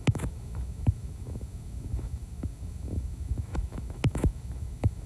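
A few sharp taps on an iPad's glass screen as boxes are drawn around the terms, the loudest about half a second and about four seconds in, over a low steady hum.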